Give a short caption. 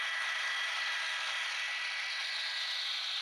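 Model trains running on the layout: the steady rolling hiss of model hopper wheels on the rails with a high, steady motor whine.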